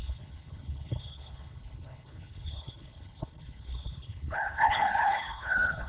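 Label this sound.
rooster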